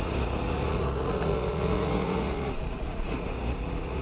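TVS Apache RR310's single-cylinder engine running under way, its note shifting about two and a half seconds in.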